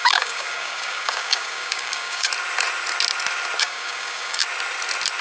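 Scattered small clicks and taps of a thin screwdriver and fingers working on the metal lens mount and plastic housing of a camcorder's CCD block during disassembly, with one sharp click about two seconds in. Squeaky chirping sounds begin right at the end.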